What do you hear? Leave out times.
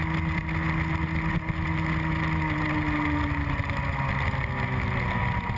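Suzuki SV650 race bike's V-twin engine at high revs.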